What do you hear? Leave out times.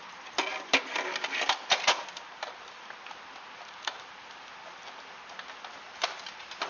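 Plastic parts of an Epson ink-tank printer clicking and knocking as they are handled and fitted.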